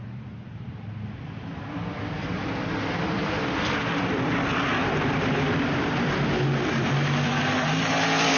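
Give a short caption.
Supermodified race cars' V8 engines running on track, growing louder as they come round.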